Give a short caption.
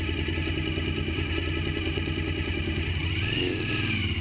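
Suzuki V-Strom 1000's V-twin engine running at a steady cruise, heard from the bike over a constant hiss.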